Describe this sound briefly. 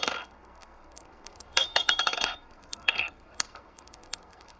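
About a dozen sharp, ringing hammer blows, driving the new wooden handle into the steel hammer head.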